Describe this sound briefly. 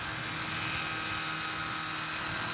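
Large radio-controlled scale model helicopter (Bell UH-1 Huey style) hovering low over grass: a steady high-pitched whine from its drive over the whir of the rotor blades.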